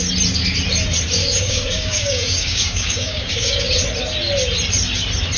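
Caged doves cooing, two long low coos about a second and a half each, over the constant high chirping of many caged finches.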